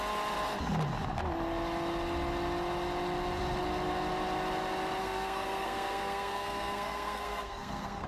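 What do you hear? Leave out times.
Ferrari F40's twin-turbo V8 accelerating hard through the gears.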